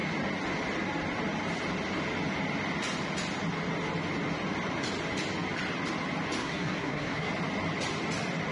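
Rotating coating-pan machines of a rewri confectionery plant running with a steady rumbling hum and a thin high whine held under it. A handful of sharp metallic clicks and clinks come through from about three seconds in.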